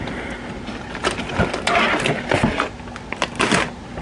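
Paper and cardboard fast-food packaging being handled, rustling and crinkling in short, irregular scratchy bursts with small clicks.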